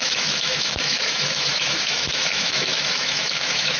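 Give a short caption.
Tempering of sliced onion, dried red chillies, curry leaves and crushed garlic sizzling steadily in hot oil in a steel pot, with three sharp clicks spread through it.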